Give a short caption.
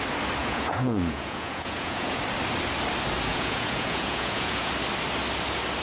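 Torrential rain pouring down steadily, a dense even hiss of the downpour.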